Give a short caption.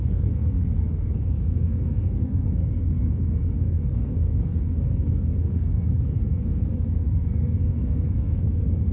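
Airbus A320 cabin noise on final approach, heard inside the cabin at a window seat: a steady, loud low rumble of the engines and rushing air over the airframe with the flaps extended.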